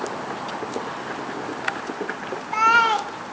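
A ring-tailed lemur gives one short, slightly arched call about two and a half seconds in.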